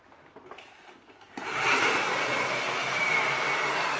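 Friction (flywheel) motor of a plastic Ford F650 toy tow truck whirring as the truck rolls across the floor. After faint handling scrapes, a steady whir starts suddenly about one and a half seconds in, with a high whine that falls slowly in pitch as the flywheel runs down.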